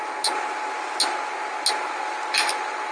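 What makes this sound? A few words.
clicks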